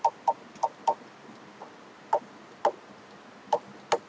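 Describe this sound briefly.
Stylus pen tapping and clicking against the glass of an interactive smart board while lines, numbers and units are written.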